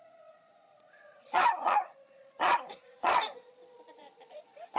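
Dog barking five short, loud times over a siren's long, steady tone that slowly falls in pitch as it winds down.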